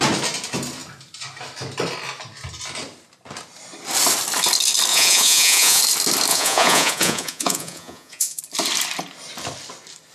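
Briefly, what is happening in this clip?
Kitchen breakfast sounds: bowls, dishes and cutlery clattering and knocking in separate bursts.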